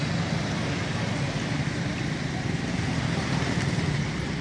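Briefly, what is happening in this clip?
Steady road traffic noise from passing cars and other motor vehicles, with no clear sound of a train or crossing bell standing out.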